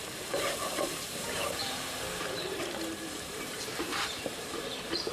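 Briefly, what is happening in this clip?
Fish curry sizzling as it fries in oil in a pan, stirred, with irregular scrapes and taps of the stirring utensil against the pan.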